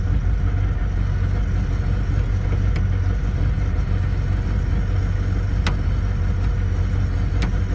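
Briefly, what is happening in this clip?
Open-cockpit race car's engine idling steadily, with two sharp clicks along the way.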